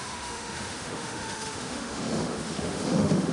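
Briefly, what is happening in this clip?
Heavy rain falling steadily in a severe thunderstorm, with rolls of thunder rumbling through it.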